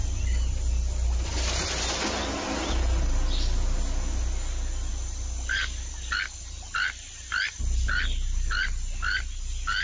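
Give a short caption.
Rainforest sounds.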